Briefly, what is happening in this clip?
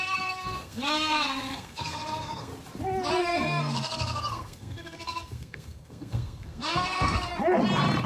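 Several Zwartbles lambs bleating over and over, their calls quavering and overlapping one after another, as they clamour to be bottle-fed.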